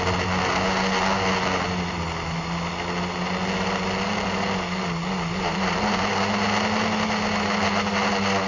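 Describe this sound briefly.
Quadcopter's electric motors and propellers, heard through its onboard camera.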